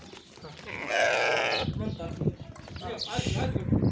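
Sardi sheep bleating: one loud bleat about a second in, lasting under a second, and a fainter call a little after three seconds.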